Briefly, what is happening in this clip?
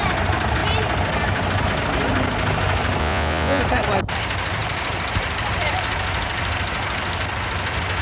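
Location sound of farm tractors running in a slow convoy, a steady engine drone under the indistinct voices of a roadside crowd.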